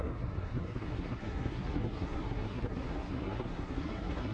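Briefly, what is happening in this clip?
Wind rushing over the microphone over the 2022 Kawasaki KLR 650's single-cylinder engine running steadily at cruising speed.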